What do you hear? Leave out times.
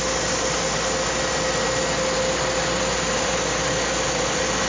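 Tanaka 6 kW laser cutting machine bevel-cutting half-inch mild steel: a steady loud hiss over a constant hum.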